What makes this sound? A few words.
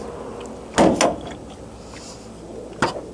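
truck door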